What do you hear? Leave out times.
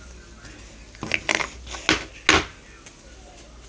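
Pink slime squished in a small clear plastic cup, making the slime's 'farting' noises.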